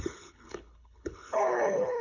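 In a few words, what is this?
baby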